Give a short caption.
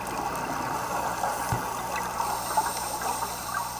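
Underwater sound picked up through a scuba diver's camera housing.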